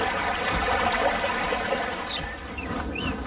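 Shallow stream trickling, slowly fading down, with a few faint short bird chirps.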